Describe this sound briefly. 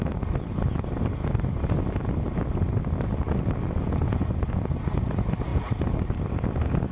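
Steady, loud wind rushing over the microphone of a camera riding along on a road bicycle at time-trial speed.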